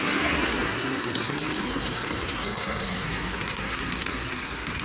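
Outdoor ambience with birds chirping, a quick run of high notes in the middle and a short rising whistle after it, over a faint steady low rumble.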